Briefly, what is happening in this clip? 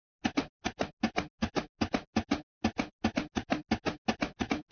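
Simulated Enigma I cipher machine keyboard being typed on.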